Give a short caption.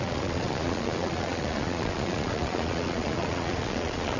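Two-tier waterfall pouring over rocks into a pool: a steady, even rush of falling water.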